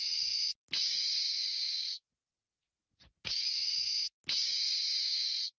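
Meerkat hissing: two pairs of loud, high hisses, each pair a short hiss then a longer one of over a second, starting and stopping abruptly. A faint click comes just before the second pair.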